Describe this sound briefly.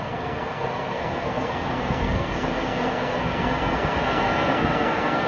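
Taiwan Railways commuter electric multiple-unit train pulling into the station.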